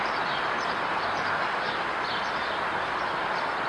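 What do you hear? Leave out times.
Distant BR 42-class steam locomotive (CFL 5519) running away with its train, a steady rumble slowly dying down, with birds chirping over it.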